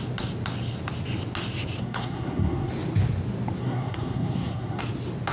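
Chalk writing on a chalkboard, faint: light scratchy strokes broken by a series of sharp little taps as the chalk strikes the board.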